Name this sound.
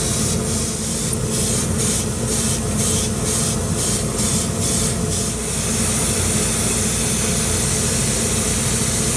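airbrush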